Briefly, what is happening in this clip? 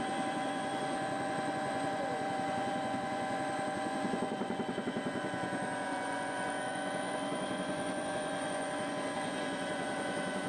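Helicopter in flight heard from inside the cabin: a steady turbine and transmission whine of several high tones over the fast, even thrum of the rotor.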